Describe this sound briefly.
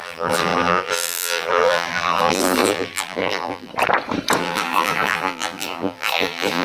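Close-up eating sounds: soup slurped from a spoon, with chewing, lip smacking and many small wet clicks.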